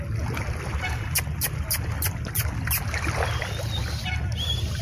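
Shoreline ambience: a steady low rumble of wind and water, broken by a run of six sharp clicks about a third of a second apart, and two faint, thin, high bird calls near the end.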